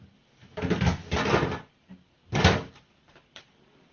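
Handling noises from someone out of view: a scraping rustle lasting about a second, then a single sharp knock with a short ring, like a door or cupboard being shut.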